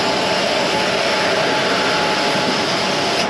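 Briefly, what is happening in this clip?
Duronto Express passenger train running, a steady rumble and rush of wheels on rail with a faint, even whine.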